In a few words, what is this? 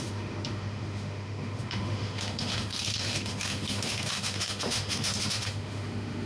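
paper sachet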